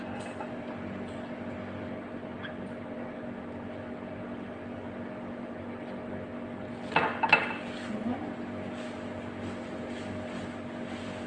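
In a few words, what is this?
table clatter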